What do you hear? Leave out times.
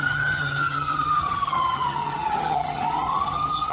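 FDNY emergency vehicle sirens, several at once.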